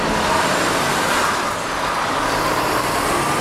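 City street traffic: road vehicles running past, with a heavy truck and trailer passing close near the end.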